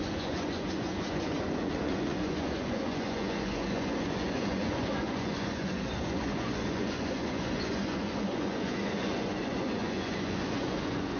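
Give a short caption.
Intermodal freight train of double-stack well cars rolling past at close range: a steady rumble of steel wheels on rail with clickety-clack over the rail joints.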